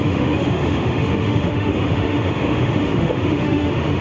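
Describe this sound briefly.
Long freight train of BCNAHSM1 covered box wagons rolling steadily past: a loud, continuous rumble of steel wheels on rail, with a steady hum and a higher ringing tone.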